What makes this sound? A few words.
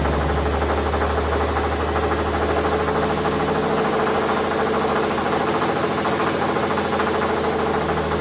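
truck engine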